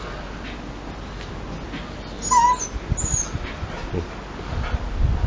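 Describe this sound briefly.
Saint Bernard puppy whining.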